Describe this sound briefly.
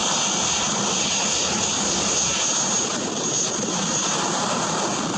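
Boeing 737-800's twin CFM56-7B turbofan engines running at taxi power: a steady high-pitched whine over a continuous rushing noise.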